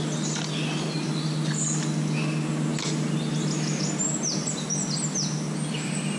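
Outdoor ambience: small birds give short high chirps over a steady low background hum. One sharp click stands out about two and a half seconds in.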